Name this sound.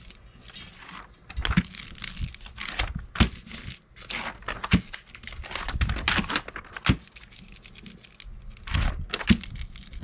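spray can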